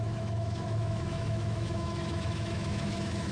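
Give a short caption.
Freight train passing close by.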